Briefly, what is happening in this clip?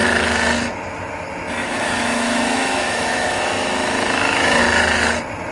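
A Robert Sorby ring tool cutting green end-grain wood inside a bowl spinning on a wood lathe.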